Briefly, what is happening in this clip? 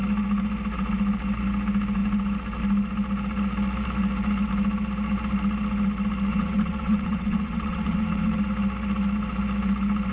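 Motorcycle engine idling steadily: a constant low hum with no revving.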